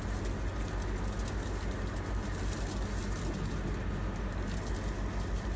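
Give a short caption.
Vehicle engine and tyre noise heard inside the cab, a steady low rumble while driving slowly on a snow-covered road.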